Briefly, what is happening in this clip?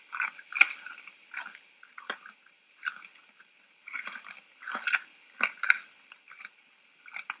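Red deer chewing and crunching their feed.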